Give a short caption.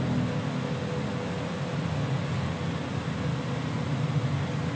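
A steady low mechanical hum, like an engine or machine running, with a few faint steady tones in it.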